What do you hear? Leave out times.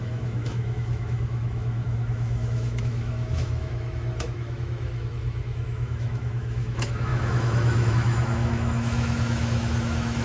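Steady low drone of heavy industrial plant machinery.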